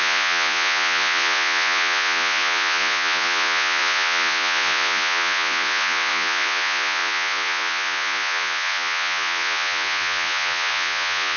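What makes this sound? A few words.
rain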